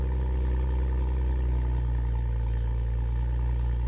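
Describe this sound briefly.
A90 Toyota GR Supra cold-starting through an Extreme Online Store catback exhaust and catless downpipe. The engine fires at once and holds a steady fast cold idle.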